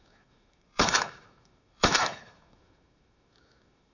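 Two shotgun shots from an Armsan 612S, about a second apart, each a sharp report with a short echoing tail. They are fired at a flushing mallard at the limit of range.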